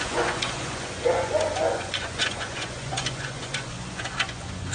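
Irregular light clicks and taps from a young Labrador puppy rummaging in a container and picking up a small object.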